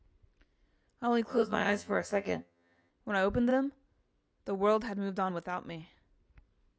Speech > Solo speech
A mysterious, time-shifted moment that works well for sci-fi dramas or eerie thrillers.